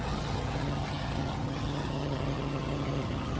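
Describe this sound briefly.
Motor-driven forage chopper running steadily while whole corn plants are fed into it to chop them for silage. Its steady hum dips briefly in pitch a few times as the stalks load it.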